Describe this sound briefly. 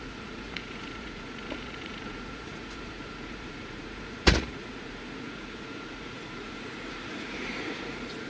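Steady hum inside a parked car.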